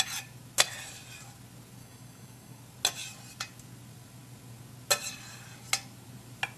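A metal spoon scraping and clinking against the inside of a stainless steel pan as tomato-sauced chicken is spooned out, in short irregular strokes with pauses between.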